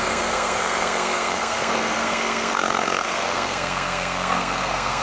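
Cordless reciprocating saw running steadily as it cuts out a rotted wooden porch-column base.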